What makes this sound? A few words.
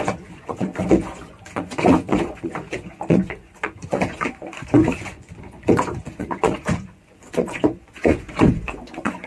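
boat hull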